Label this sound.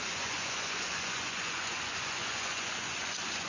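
waterfall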